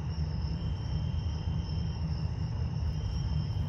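Crickets and other night insects calling in a steady, unbroken high trill at two pitches, over a low rumble.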